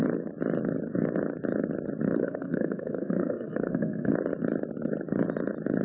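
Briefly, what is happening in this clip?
Domestic cat purring: a steady, continuous purr with no break.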